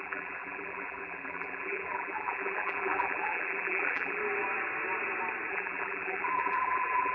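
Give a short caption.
HF transceiver's receiver audio on single sideband: steady band noise with faint, garbled voices of distant stations.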